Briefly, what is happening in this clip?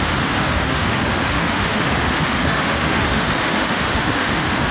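Waterfall's churning white water rushing steadily and evenly.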